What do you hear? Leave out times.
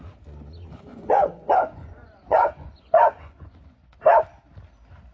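A herding dog barking at sheep in short, sharp barks, about twenty of them, some single and some in quick runs of two to five.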